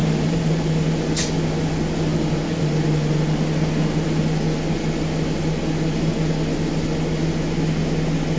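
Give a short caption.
Inside a new Alexander Dennis Enviro200 MMC single-deck bus on the move.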